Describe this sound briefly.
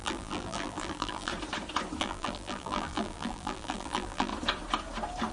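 Goat kids suckling from the teats of a bucket feeder.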